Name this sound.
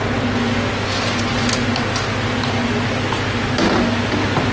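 transmission valve body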